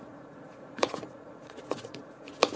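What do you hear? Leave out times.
Kitchen knife slicing through a king oyster mushroom and tapping on a wooden cutting board: a string of irregular light knocks.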